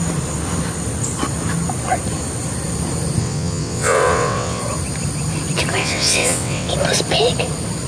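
Steady high-pitched insect drone, with low whispering voices about halfway in and again a little later.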